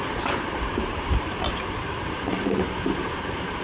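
A few light clicks and taps from plastic miniatures being handled, set down and picked up. The sharpest click comes about half a second in, with a short cluster of smaller taps near the middle, over a steady low background hum.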